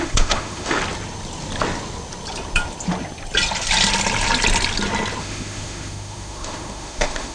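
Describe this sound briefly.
Water gurgling and sloshing in several bouts as a clay pot is dipped and filled at a shallow pool.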